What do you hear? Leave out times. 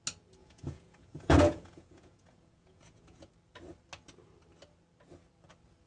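Irregular clicks and knocks of a screwdriver and plastic housing being handled while the screws of a large angle grinder's switch cover are undone and the cover is taken off.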